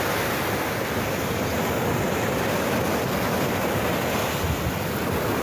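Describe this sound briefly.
Small waves washing up on a sandy beach.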